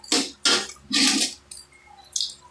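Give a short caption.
Eating sounds of spaghetti: slurping and chewing of noodles, with clinks of forks on plates. A handful of short, sharp sounds.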